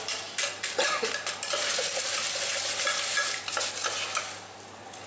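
A metal utensil stirs and scrapes inside a stainless steel pot of liquid nitrogen, with quick repeated clinks against the metal and the hiss of the nitrogen boiling off as it freezes yogurt mousse rock hard. The stirring eases briefly about four and a half seconds in.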